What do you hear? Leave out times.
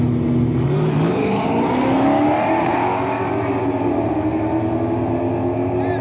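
Dodge Charger R/T 5.7 L Hemi V8s idling at a drag-strip start line.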